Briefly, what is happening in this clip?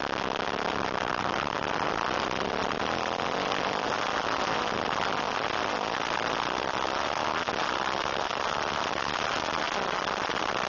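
Dirt bike engine running hard and revving up and down, heard from a camera on the bike, under heavy rushing noise.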